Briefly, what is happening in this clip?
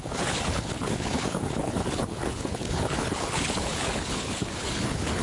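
Wind buffeting the microphone over the rush and splash of water along a small sailboat's hull as it sails briskly. The sound is continuous, low and gusty, with no engine heard.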